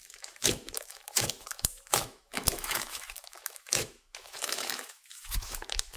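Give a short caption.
Slime being squeezed and pressed by hand, giving irregular crackling and popping clicks.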